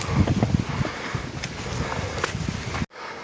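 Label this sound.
footsteps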